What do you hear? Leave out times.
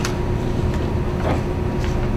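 Scattered light clicks and taps of papers being handled on a table, over a steady low room hum.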